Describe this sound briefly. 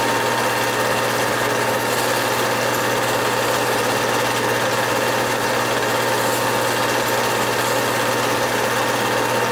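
8mm film projector running, a steady mechanical whir with a constant hum that does not change.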